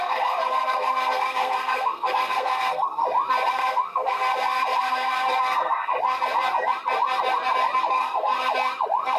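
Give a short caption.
Fire engine sirens sounding in a fast yelp.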